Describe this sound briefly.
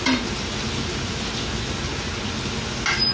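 Hot teppan griddle sizzling steadily.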